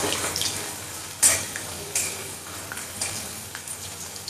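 Peanuts, curry leaves and green chillies frying in hot oil in a steel kadai, sizzling steadily while being stirred, with a few sharp clinks of the spoon against the pan, the loudest about one and a half seconds in.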